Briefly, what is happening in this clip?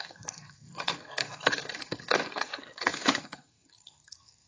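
Water splashing and dripping, with quick clicks and rattles, as hands push a caught freshwater crab into a clear plastic bottle.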